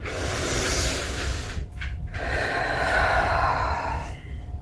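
A woman breathing heavily close to the microphone: two long, noisy breaths one after the other, the second starting about two seconds in.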